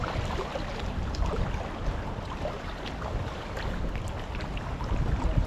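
Wind buffeting the microphone in a fluctuating low rumble, over scattered faint small clicks and ticks.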